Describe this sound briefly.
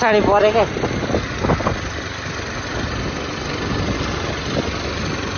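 Motorbike riding noise: an engine running under wind buffeting the microphone.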